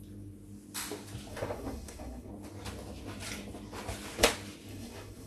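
Kitchen paper towel rustling as a sheet is taken off the roll and handled, with one sharp click a little past the middle.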